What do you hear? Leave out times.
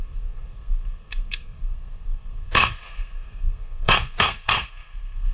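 Gunshots from a competitor shooting a match stage.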